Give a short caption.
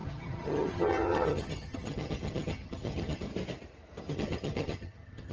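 Diesel passenger train horn sounding two chord blasts as the train approaches.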